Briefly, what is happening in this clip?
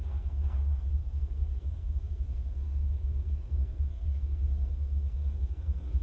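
A deep, steady low rumble from a horror film's soundtrack, playing during a silent night-time bedroom scene. It is the kind of low drone used to signal that an unseen presence is near.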